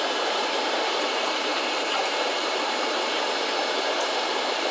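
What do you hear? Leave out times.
Steady rushing water of a running aquarium's circulation.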